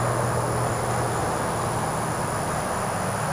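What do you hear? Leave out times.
Two Oldsmobiles, a 1994 Cutlass Supreme and a 1969 Toronado, driving toward the microphone on a road: engine sound builds steadily.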